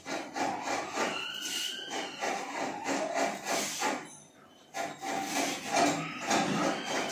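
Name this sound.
knife peeling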